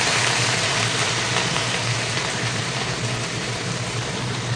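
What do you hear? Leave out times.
Onions and green capsicum sizzling as they stir-fry in oil in a kadai.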